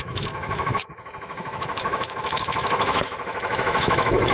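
Climbing rope being handled and rustling, with scattered small clicks and clinks of carabiners and metal gear as a Munter hitch is tied on a carabiner. There is one sharper click a little after three seconds in.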